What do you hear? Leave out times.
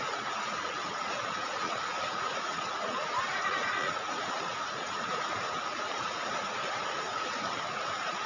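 River rapids rushing steadily over rocks, with a steady high tone running through the noise.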